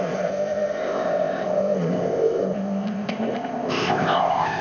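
Engines of a pickup truck and a sports car racing flat out. One engine note rises steadily as it accelerates, drops sharply at a gear change about two seconds in, then holds. About four seconds in, a harsher noise with a wavering tire squeal suddenly cuts in.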